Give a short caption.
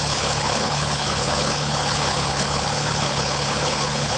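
John Deere 4276 four-cylinder turbo diesel engine on a run stand, running.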